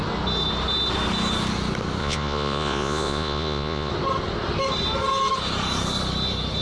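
Road traffic: a motor vehicle engine running steadily while under way, with several short horn toots between about four and five and a half seconds in.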